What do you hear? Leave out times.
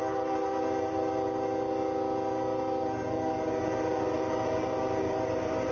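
Nathan K5HL five-chime air horn on a Ferromex GE ES44AC locomotive sounding a long continuous blast for a grade crossing as the train approaches fast.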